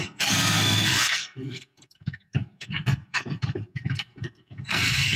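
Cordless drill/driver with a T15 Torx bit running in short bursts to back out glove-box screws: a steady whir of about a second near the start, light clicks and knocks in between, then another run starting near the end.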